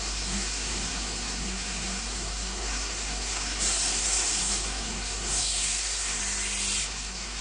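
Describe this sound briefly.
A power tool runs with a steady hum while wood is worked against it, making a rasping, sanding hiss that grows louder and softer in spells.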